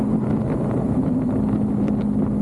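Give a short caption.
A vehicle engine running at a steady drone.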